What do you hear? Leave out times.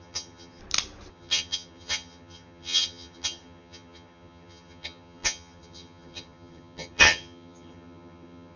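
Kitchen scissors snipping through a crab leg shell: a run of sharp snips and cracks.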